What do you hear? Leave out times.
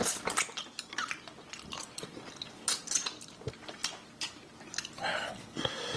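Chopsticks clicking against porcelain bowls and plates, mixed with wet eating sounds as spicy braised pork backbone is eaten by hand; the clicks come irregularly throughout.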